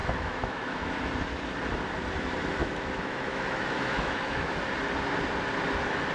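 Steady rush of wind and road noise through an open rear car window as the car drives along at speed.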